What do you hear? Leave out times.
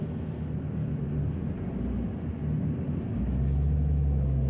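New Flyer D40LF diesel transit bus running, heard from on board.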